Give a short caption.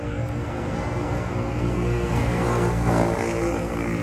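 Honda City's four-cylinder engine being revved and held through a free-flow muffler.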